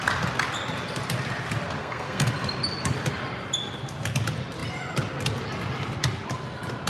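Several basketballs being dribbled and bounced on a hardwood gym floor at once, a steady stream of overlapping, irregular thumps.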